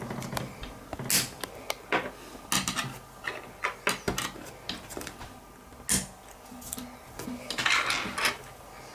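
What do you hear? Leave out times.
K'nex plastic rods and connectors clicking and snapping together in the hands, with irregular sharp clicks and a few brief rubbing sounds of plastic.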